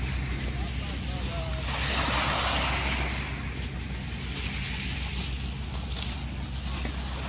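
Small Black Sea waves washing onto a pebble beach, one wash swelling about one and a half seconds in and another near the end, over a steady low rumble of wind on the microphone.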